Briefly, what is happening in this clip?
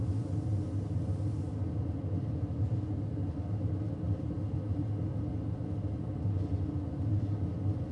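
A loud, steady low rumble that does not change.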